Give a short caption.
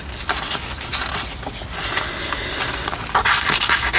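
Paper and card rustling and scraping as tags are slid out of a journal pocket, handled and tucked back in.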